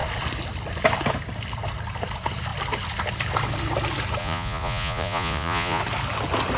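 A retriever splashing through pond water and then swimming, with a steady patter of small splashes and lapping. The splashing is loudest at the start and settles into lighter, even water sounds.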